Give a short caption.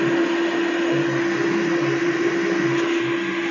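Small USB fan motor in a homemade tube vacuum cleaner, running on a power bank. It gives a steady, even hum with a constant rush of air, and the pitch does not change.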